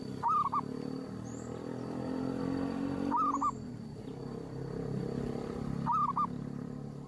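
Zebra dove (perkutut) cooing: three short runs of quick, rolling coo notes, about three seconds apart. Under them a low drone swells and fades.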